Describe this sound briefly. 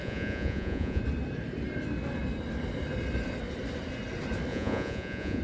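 Container wagons of a long freight train rolling past close by: a continuous rumble of wheels on rail with clickety-clack.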